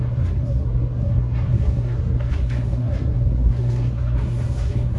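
Room tone of a meeting hall: a steady low hum with a faint steady tone, and scattered soft rustles and clicks.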